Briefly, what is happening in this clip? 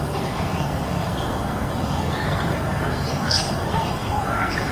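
Small birds chirping in the background: short high calls scattered throughout.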